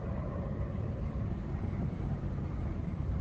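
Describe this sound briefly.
DART light rail train running with a steady rumble.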